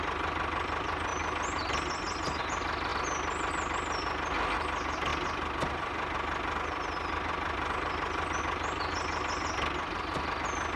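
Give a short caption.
Birds chirp and there are two short clicks.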